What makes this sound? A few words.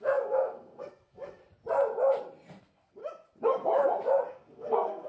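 dog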